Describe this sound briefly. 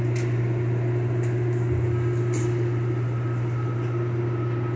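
A machine running with a steady low hum, with scattered light clicks and knocks over it.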